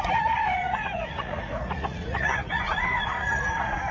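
Gamefowl roosters crowing: two long crows, the first in the opening second or so and the second from about two and a half seconds in.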